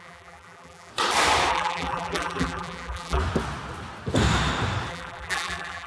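Squash ball being struck by rackets and hitting the court walls during a fast rally: about half a dozen sharp hits over roughly four seconds, each ringing in the hard-walled court.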